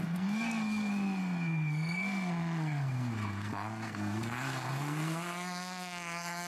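Peugeot 206 rally car's engine revving. Its note rises and falls a few times, drops low about three and a half seconds in as the car slows, then climbs back and holds a steady pull with a short blip near the end.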